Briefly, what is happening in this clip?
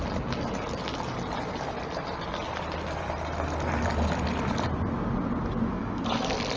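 Model boat churning through the water of a paddling pool.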